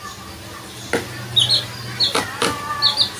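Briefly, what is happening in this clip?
Young chicks peeping.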